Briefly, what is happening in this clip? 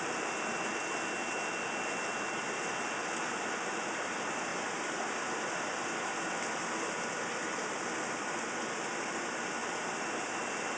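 Steady rushing water noise of aquarium filtration and aeration, with a faint high whine running through it.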